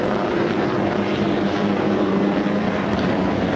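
Moto3 racing motorcycle's 250 cc single-cylinder four-stroke engine running hard on track, a steady engine note that rises and falls slightly.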